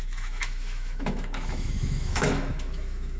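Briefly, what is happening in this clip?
A door being opened and passed through.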